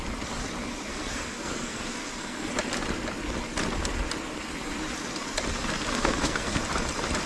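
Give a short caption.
Wind buffeting the microphone: a steady low rumble with hiss that swells and eases, and scattered faint ticks.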